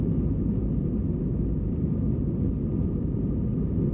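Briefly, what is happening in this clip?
Jet airliner cabin during the takeoff roll: the engines and the wheels on the runway make a loud, steady low rumble, with a faint whine from the engines above it.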